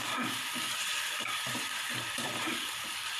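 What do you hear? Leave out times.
Small onions sizzling in hot oil in an aluminium pressure-cooker pan, stirred with a perforated metal ladle that clinks and scrapes against the pan a few times. The sizzle slowly eases.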